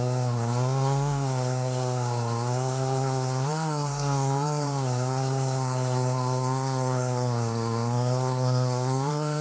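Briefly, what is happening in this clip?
Bigbore two-stroke chainsaw, fitted with a 48 mm piston and cylinder kit (about 61.5 cc), cutting through a large log under load, its pitch wavering as it bogs and recovers in the wood.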